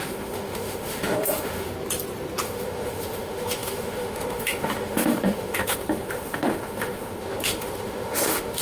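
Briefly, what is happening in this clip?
Eating by hand: chewing and mouth smacks.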